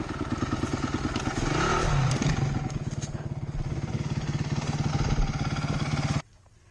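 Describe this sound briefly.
Dirt bike engine running loud under throttle.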